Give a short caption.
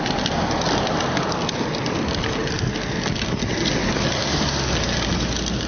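Loud crackling and rustling handling noise on a phone's microphone as it is carried along, mixed with wind on the microphone.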